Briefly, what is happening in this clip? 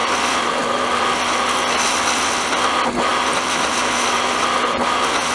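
Milling machine spindle running with a boring head, boring out a large hole in a metal plate.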